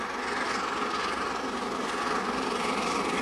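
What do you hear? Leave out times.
Steam locomotive 60163 Tornado, an LNER Peppercorn A1 Pacific, approaching at speed and growing steadily louder.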